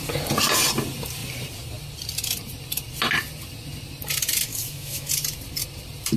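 Short, crisp scraping clicks of a vegetable peeler's blade cutting the ends off a raw sweet potato, scattered through the stretch with quiet between them.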